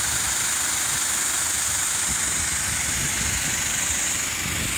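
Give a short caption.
Powerful water jet spraying onto LED floodlight housings and wet pavement in an IP66 water-jet test.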